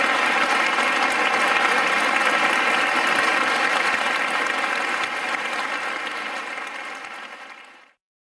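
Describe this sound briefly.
Audience applauding steadily.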